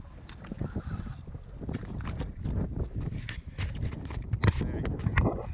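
Water slapping and splashing against the side of a small fishing boat: an irregular run of sharp slaps and knocks over a low rumble, busier in the second half.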